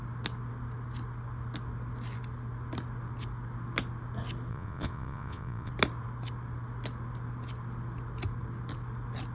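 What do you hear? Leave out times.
Stiff trading cards being slid and flicked one by one off the top of a stack held in gloved hands.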